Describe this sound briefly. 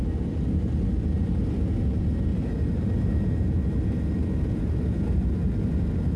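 Airliner's engines at takeoff power with the rumble of the roll down the runway, heard from inside the cabin: a loud, steady roar.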